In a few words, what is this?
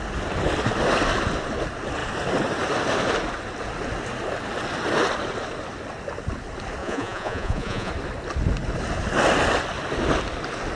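waves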